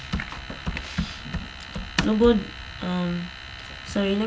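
Computer keyboard typing, scattered key clicks over a steady electrical mains hum in the recording.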